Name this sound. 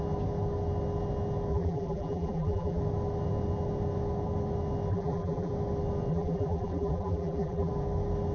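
machine hum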